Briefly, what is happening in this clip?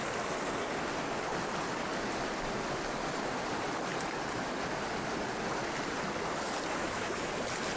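Small, shallow mountain creek flowing over rocks: a steady rushing of water.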